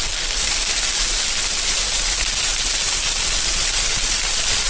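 Small waterfall: a thin stream of water falling over a sandstone overhang and splashing onto the rocks and pool below, a steady hiss of falling water.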